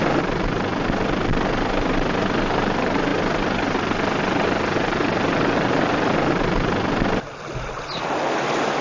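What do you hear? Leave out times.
Helicopter in flight.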